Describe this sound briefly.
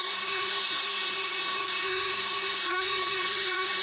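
Small high-speed electric rotary tool, mounted as a milling spindle on an ABB IRB 120 industrial robot, running steadily while it mills a workpiece: a constant whine that holds the same pitch throughout.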